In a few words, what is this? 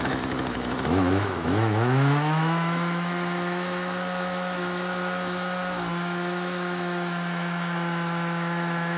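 chainsaw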